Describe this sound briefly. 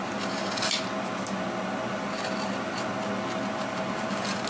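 A knife blade paring a thin sliver of wood along a deeply scored line, cut at an angle toward the waste side to leave a small trench: quiet scraping and slicing, with a few sharp clicks.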